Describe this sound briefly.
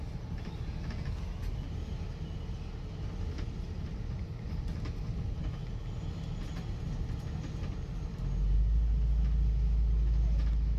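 Road traffic noise.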